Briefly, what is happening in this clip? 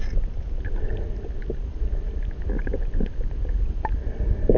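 Muffled underwater noise picked up by a camera in its waterproof housing: a steady low rumble of moving water with scattered clicks and irregular gurgles.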